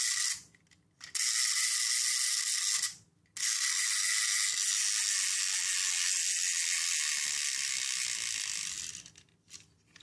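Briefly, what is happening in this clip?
Clockwork spring motor of a plastic wind-up toy car, its gears whirring in three bursts.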